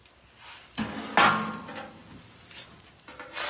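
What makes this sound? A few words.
cast iron skillet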